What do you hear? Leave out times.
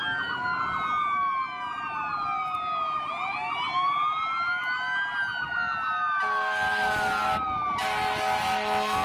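A police SUV's siren on a fast yelp, dropping in pitch as it drives past.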